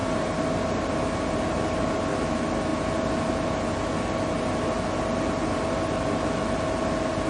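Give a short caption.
Steady background hum and hiss of a church hall, with two thin steady tones running through it and no other sounds.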